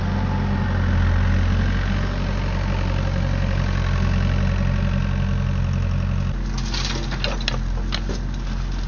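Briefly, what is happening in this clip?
A heavy truck engine runs steadily at low revs, with scattered knocks and clattering over it.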